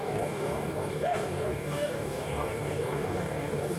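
A steady low hum runs through, under faint background voices, with a brief voice sound about a second in.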